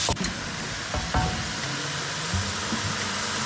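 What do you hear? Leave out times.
Sliced mushrooms sizzling in butter and olive oil in a frying pan as they give up their juice, with a couple of sharp taps of a spatula against the pan.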